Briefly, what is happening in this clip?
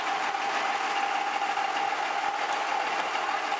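Machinery running steadily inside a boat's cabin below deck: a constant mechanical noise with a steady whine that does not change.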